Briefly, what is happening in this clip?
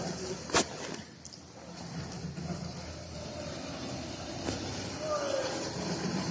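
Canal water sloshing and lapping.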